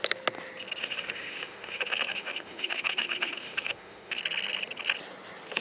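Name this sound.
scraping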